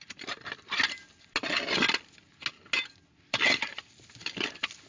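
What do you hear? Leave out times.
A hand digging tool striking and scraping into stony soil and rock in irregular strokes, with a clink of metal on stone.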